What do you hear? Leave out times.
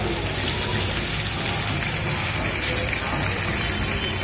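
Soya chaap pieces deep-frying in hot oil, a steady sizzle.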